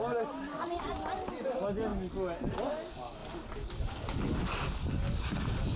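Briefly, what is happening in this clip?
People talking nearby.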